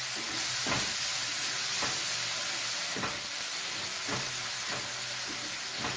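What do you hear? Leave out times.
Onion-tomato masala sizzling steadily in hot oil in a non-stick kadhai.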